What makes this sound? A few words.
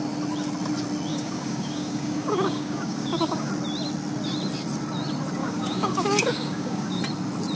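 bird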